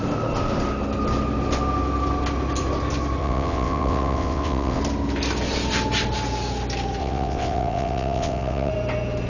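Inside a moving city bus: the bus runs with a steady low drone, a whine that falls slowly in pitch, and scattered rattles and clicks, with a cluster of clicks about five and a half seconds in.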